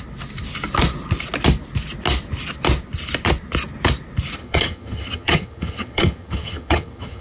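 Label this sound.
trading cards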